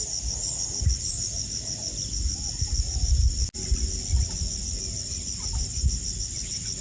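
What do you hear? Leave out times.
A chorus of tropical forest insects keeps up a steady, high, fast-pulsing trill.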